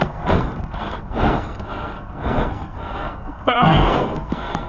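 A man breathing hard and heavily from exertion, a run of loud breaths, with a louder strained grunt about three and a half seconds in.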